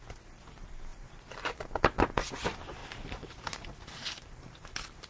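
Picture-book page being turned by hand: a run of paper rustles and crackles lasting a few seconds, preceded by a brief high-pitched blip.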